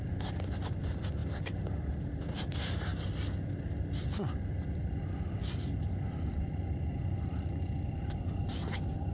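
Steady low outdoor rumble, with a few faint clicks and a short falling squeak about four and a half seconds in.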